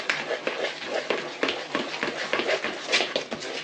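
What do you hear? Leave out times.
Spoon stirring thick brownie batter by hand in a mixing bowl: continuous scraping against the bowl, with many quick knocks of the spoon.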